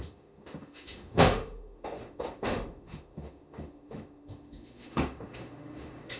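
Steel breaker-panel cover being handled and fitted by hand, giving a run of sharp metal knocks and small clicks of screws and screwdriver. The loudest knocks come about one and a half seconds in, near three seconds and a little past five seconds. A low steady hum comes up near the end.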